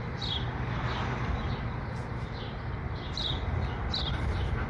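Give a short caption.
A bird chirping repeatedly.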